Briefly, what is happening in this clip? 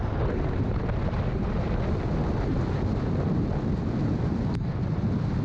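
Strong wind buffeting the microphone: a loud, steady rumble of wind noise.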